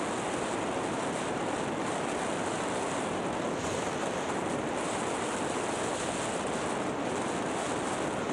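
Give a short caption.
Steady rush of wind on the microphone of a helmet-mounted camera while skiing downhill at speed, mixed with the hiss of skis sliding over the packed piste.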